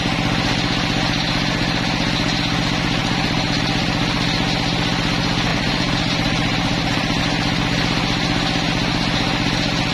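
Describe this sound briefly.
Homemade circular sawmill running steadily, its engine-driven blade spinning with a constant drone. The blade rips through planks on and off, adding a rising hiss of sawing during two stretches.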